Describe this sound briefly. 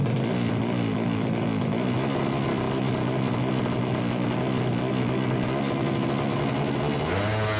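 A Yamaha Jupiter Z's single-cylinder four-stroke engine, bored up to 200cc, runs at a steady fast idle through an open exhaust.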